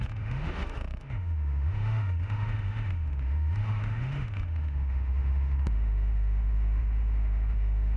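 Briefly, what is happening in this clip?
An HPI Baja RC car's 32cc Zenoah G32 two-stroke engine with a resonance pipe.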